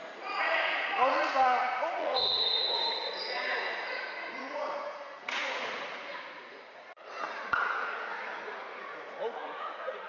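Sounds of an indoor basketball game in an echoing gym: players and spectators calling out, a basketball bouncing, and high squeaks of sneakers on the court. The sharpest single sound is a bang about five and a half seconds in.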